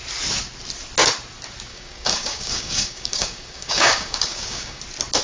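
Small cardboard blind boxes being picked up and set down on a table: about three sharp taps, with light rustling of the cardboard between them.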